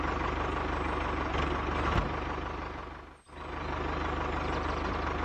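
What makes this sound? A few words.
tractor engine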